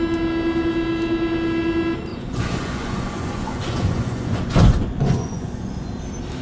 journey from Porte de Douai to Porte de Valenciennes - Lille.
Lille, France